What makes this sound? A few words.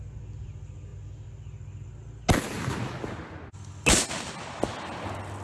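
rifle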